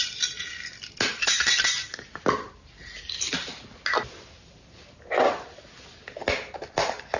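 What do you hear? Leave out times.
Beads, glitter and sprinkles rattling in small plastic containers as the containers are handled, opened and shaken out onto slime. The sound comes in repeated bursts with short pauses between them.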